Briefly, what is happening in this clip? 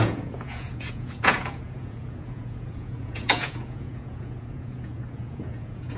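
Mittler Brothers 48-inch box and pan brake folding up a sheet-metal flange as its bending leaf is swung up: three sharp clunks.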